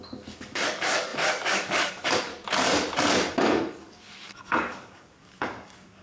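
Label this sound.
wood rubbing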